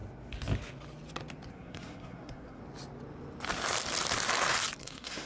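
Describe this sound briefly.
Crinkling of a trading card pack's plastic wrapper as it is torn open and crumpled by hand.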